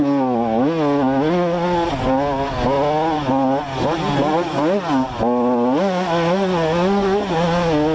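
Two-stroke Honda CR dirt bike engine under way on a trail, revving up and down again and again as the throttle is worked, then holding a steadier note for a couple of seconds near the end.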